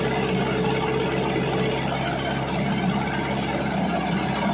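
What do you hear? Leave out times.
A tractor's diesel engine running steadily.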